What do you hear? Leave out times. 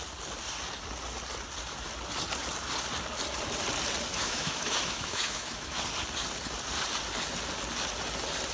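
Dry fallen leaves rustling and crackling under the tyres of an RC crawler truck as it pushes slowly through them, a steady hiss with small crackles.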